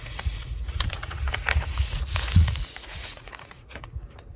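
Paper pages of a handmade junk journal rustling and crinkling as they are handled and turned, with small taps and clicks. A louder rustle with a soft thump comes about two and a half seconds in.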